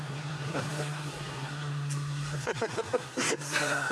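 A 1974 Chevrolet van driving up and drawing closer, its engine a steady low drone. From about two and a half seconds in, short voices call out over it.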